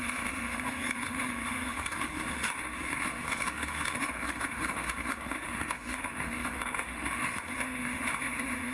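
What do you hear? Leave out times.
Race truck engine running hard at high, steady revs, a loud continuous drone mixed with the rush of wind and the rumble of the truck on rough dirt.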